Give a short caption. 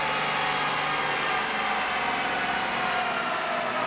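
Compound-turbocharged Cummins diesel in a Dodge Ram 2500 Mega Cab making a pull on a chassis dyno.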